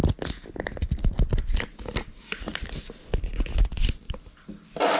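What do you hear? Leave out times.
Close handling noise from a small camera being fitted and screwed onto a tripod: a quick irregular run of clicks, taps and scrapes on the camera body.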